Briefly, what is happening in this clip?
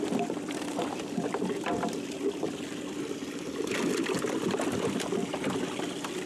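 Water streaming and dripping off a cast net as it is hauled out of the water into a boat, with many small taps and rattles as the net's lead weights and its catch of baitfish land on the deck.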